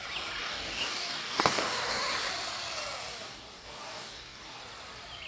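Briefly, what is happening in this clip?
Team Associated B5M electric RC buggy running around the dirt track out of sight. Its motor whine rises and falls in pitch as it speeds up and slows.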